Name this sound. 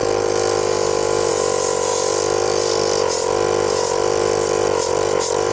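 air compressor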